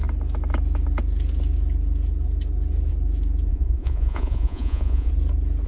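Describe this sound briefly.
Steady low rumble of a car idling, heard from inside the cabin, with a few steady tones over it. Scattered soft clicks and mouth sounds come from someone chewing a sandwich.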